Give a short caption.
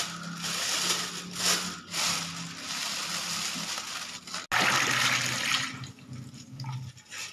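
Coconut milk poured and squeezed out of plastic bags into a large aluminium wok: liquid splashing and plastic crinkling.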